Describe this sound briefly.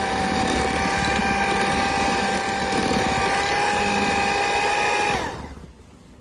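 Electric hand mixer running at steady speed, its beaters whipping cream into custard in a glass jug.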